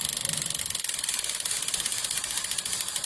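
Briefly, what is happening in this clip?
Low steady background hum.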